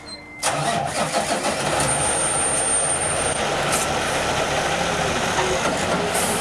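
An engine starts about half a second in and keeps running loudly and steadily.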